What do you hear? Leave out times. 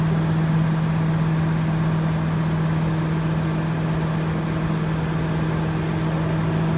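Crane engine running steadily while hoisting a suspended load, a constant low hum with no change in speed.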